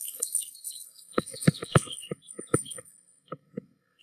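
Irregular light ticks and taps of a stylus on a tablet screen as figures are hand-written, with birds chirping faintly in the background.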